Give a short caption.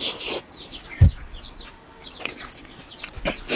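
Close-up eating sounds.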